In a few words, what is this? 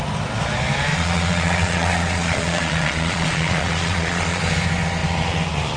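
engine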